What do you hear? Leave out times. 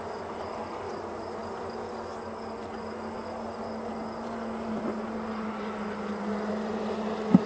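Honeybees from an open nuc hive buzzing in a steady, even hum.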